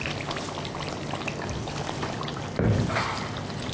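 Beef pickle in hot oil crackling faintly in a pan just off the heat, then one sharp clank about three seconds in as the metal pan and spatula knock while the pickle is tipped and scraped out into a serving bowl.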